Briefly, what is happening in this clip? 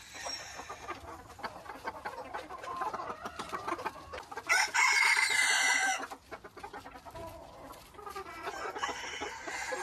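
Ko Shamo gamecocks crowing.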